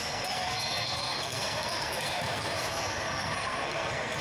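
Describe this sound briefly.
Basketball game sound: a ball bouncing on the court and players moving, over a steady background of a gym and a murmur of voices.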